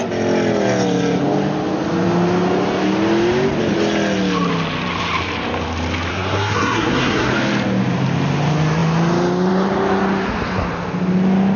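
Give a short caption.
Datsun Z sports car running hard through an autocross course.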